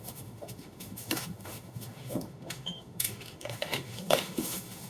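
Clear plastic packaging wrap rustling and crinkling as ceramic tea bowls are unwrapped, mixed with sharp clicks and knocks of the bowls being handled; the loudest click comes a little after four seconds in.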